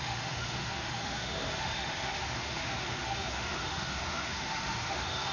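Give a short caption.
Handheld hair dryer running steadily as it blow-dries wet hair being pulled straight with a brush.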